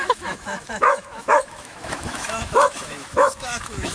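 A dog barking: four short barks in two pairs, loud over people's voices.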